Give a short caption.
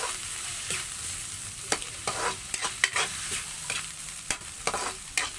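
Hotdog slices and corned beef sizzling in a wok while a metal spatula stirs and scrapes them, with frequent irregular clinks of the spatula against the pan over a steady frying hiss.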